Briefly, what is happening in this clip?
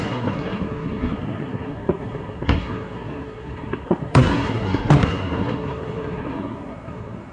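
Aerial firework shells bursting.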